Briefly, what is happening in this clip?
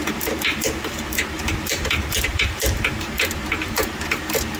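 A 13 mm socket ratchet clicking in short strokes as a bolt on the oil cooler line is backed out.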